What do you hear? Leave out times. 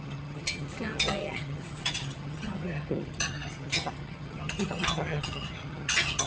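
Metal spoons and forks clinking and scraping on porcelain plates as several people eat.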